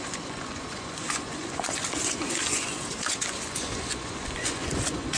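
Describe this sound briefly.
A few sharp clicks and crackles at irregular intervals, with light rustling between them.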